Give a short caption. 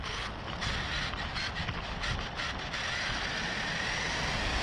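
RC car driving with its on-board camera: the motor's whine rises and falls in pitch as it speeds up and slows, over a steady rush of its tyres running on gravel and pavement.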